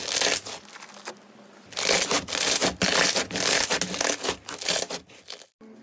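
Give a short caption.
Slime worked by hand in several short takes: pressed through a wire grid, stretched until it tears, and squeezed and folded between the fingers. It gives dense runs of sticky crackling and popping.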